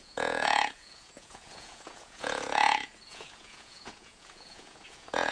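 Deer grunt call blown three times, each a short grunt about half a second long, a couple of seconds apart, imitating a buck's grunt to draw a buck in.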